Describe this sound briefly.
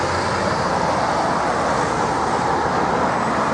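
Jet airliner engines rumbling without a break, first the Airbus A340-300 climbing away under go-around power.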